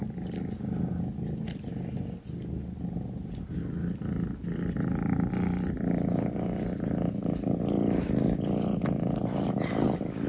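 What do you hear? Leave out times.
A kitten purring steadily and close to the microphone.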